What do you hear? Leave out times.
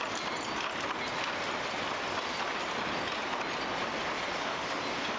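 Rows of mechanical punch presses running together as they stamp out small metal cups: a loud, steady, dense clatter of overlapping press strokes.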